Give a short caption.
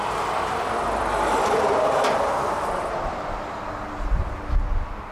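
A vehicle passing by.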